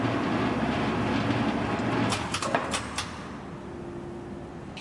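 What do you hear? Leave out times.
The motor and gear drive of a wrought-iron bar twisting machine running under load as it twists a steel bar: a loud steady mechanical drone with a pulsing low note.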